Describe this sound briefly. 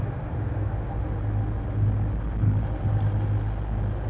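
Steady low rumble of road traffic, without let-up.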